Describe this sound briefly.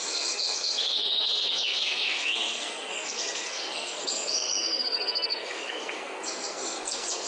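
Several birds chirping and singing, with short high whistles and quick trills over a steady outdoor hiss.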